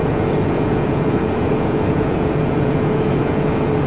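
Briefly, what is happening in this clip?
Steady mechanical hum and rushing noise with a faint constant tone, unchanging throughout.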